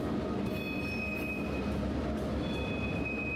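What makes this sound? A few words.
diesel locomotive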